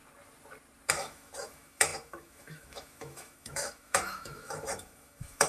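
A spatula stirring thick frying masala in a kadhai, knocking and scraping against the pan in about a dozen irregular strikes that start about a second in. The masala is being fried until the oil separates at the sides.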